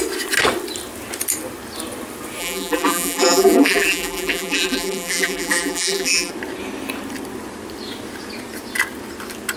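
Small plastic and metal parts of a washing-machine timer clicking and clinking as they are handled and fitted together by hand. The clicks are light and scattered, with a denser run of them in the middle.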